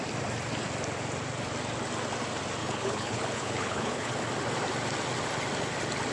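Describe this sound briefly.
Fast-flowing, silty river in flood rushing and churning through standing waves.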